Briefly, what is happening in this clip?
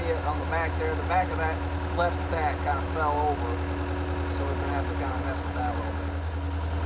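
Skid steer engine running steadily, heard from inside the operator's cab.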